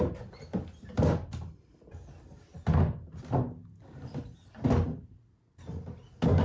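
Clear acrylic boxes and their lids being handled: a series of hard plastic knocks and scrapes, about eight of them, the loudest about a second in and near the end.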